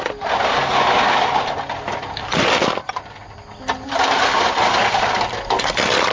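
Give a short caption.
Freshwater snail shells clattering and grinding against one another as they are washed by hand in a metal basin of water. The dense clicking comes in long runs.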